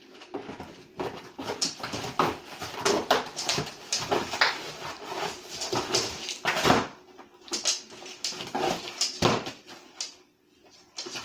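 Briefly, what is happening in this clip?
A dog tearing and chewing apart a cardboard box: cardboard ripping and crackling in irregular bursts, with short pauses between.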